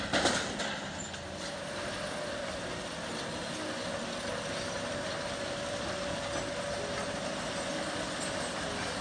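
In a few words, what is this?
heavy vehicle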